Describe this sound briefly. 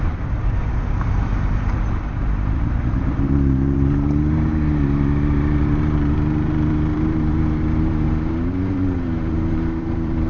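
Kawasaki Ninja 1000SX inline-four engine under way.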